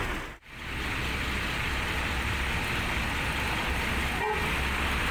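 Road traffic noise with a bus engine running as a coach approaches, and one short vehicle horn beep just under four and a half seconds in. The sound drops out for an instant about half a second in at an edit cut.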